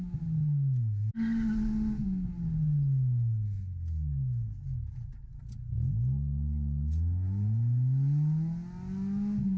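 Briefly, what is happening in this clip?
Honda CRX Del Sol's D16Y8 1.6-litre SOHC VTEC four-cylinder engine and exhaust, heard from inside the cabin while driving through the gears. The engine note climbs and falls again and again, dropping sharply at the gear changes.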